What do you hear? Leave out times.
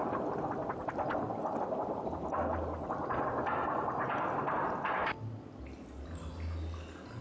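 Water bubbling hard like a pot at a rolling boil.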